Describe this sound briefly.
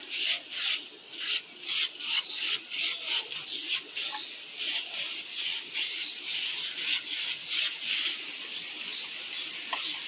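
Paintbrush bristles scrubbing water-based varnish into a rough mortar faux-wood surface.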